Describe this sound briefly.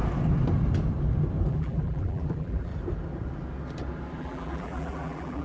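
Car engine and road noise heard from inside the cabin while driving.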